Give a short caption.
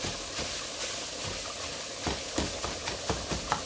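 Ground beef and chopped onion sizzling in a skillet.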